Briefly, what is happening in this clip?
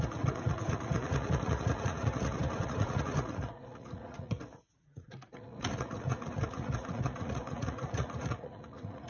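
Domestic electric sewing machine stitching at a steady fast rate, topstitching around the edges of a fabric strap. It runs in four stretches separated by three short stops.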